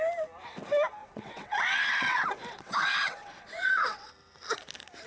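A woman screaming and crying out in a string of short, strained cries, the longest and loudest one about one and a half seconds in.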